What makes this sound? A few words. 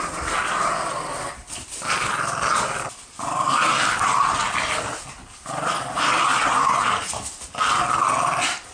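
dog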